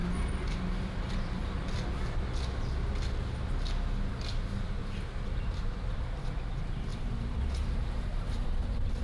In aboriginal tribal streets, Traffic sound, Bird cry, Old man and footsteps